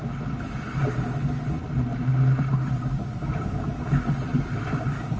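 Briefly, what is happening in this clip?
Bow wave rushing and splashing along the hull of a sailboat under way.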